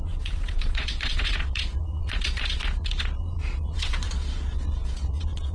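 Computer keyboard keys pressed in a faint, irregular run of clicks, arrow keys nudging an on-screen object into place, over a steady low hum.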